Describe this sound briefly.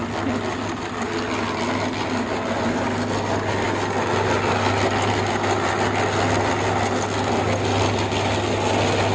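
Portable drum concrete mixer running steadily.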